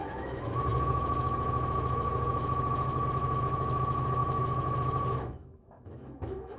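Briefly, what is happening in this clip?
Bernina B 38 computerised sewing machine stitching down a folded hem.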